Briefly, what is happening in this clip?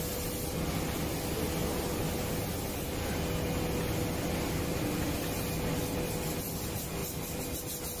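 Steady rushing machine noise, like a running fan or blower, with a faint steady hum underneath.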